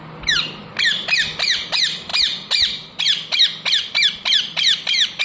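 Pet parrot squawking, a quick string of about fifteen short, falling, high-pitched calls at roughly three a second, given when asked to meow and taken by its owner as its version of a cat's meow.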